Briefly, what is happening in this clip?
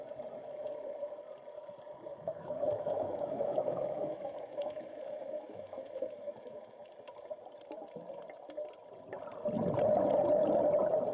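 Scuba divers breathing through regulators underwater.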